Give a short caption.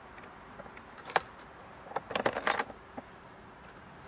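Metal fender washers being fitted over bolts inside a plastic Pelican case, giving light metallic clicks and clinks.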